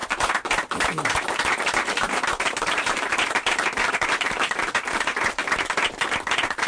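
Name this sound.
applause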